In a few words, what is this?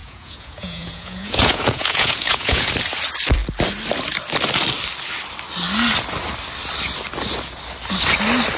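pine needles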